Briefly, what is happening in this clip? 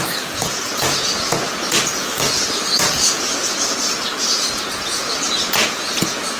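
Metal spoon pressing and knocking against a steel bowl while boiled onions and garlic are mashed.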